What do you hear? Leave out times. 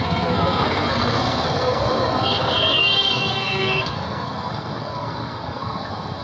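Busy street traffic of motorcycles and auto-rickshaws passing.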